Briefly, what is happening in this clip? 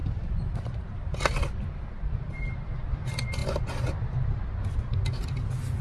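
Hands and a garden trowel working loose soil into a plastic plant pot: a few short scrapes and rustles of soil being scooped and pressed down around a seedling, over a steady low rumble.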